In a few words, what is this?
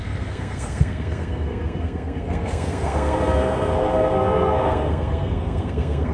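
train horn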